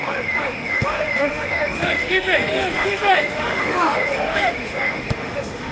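Many voices shouting and calling over one another at a soccer match in play, with a steady high-pitched tone underneath that stops near the end.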